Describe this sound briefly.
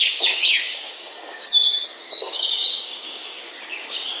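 Small songbirds chirping and trilling in quick runs of high notes, in several bouts with short lulls, over a faint steady hiss.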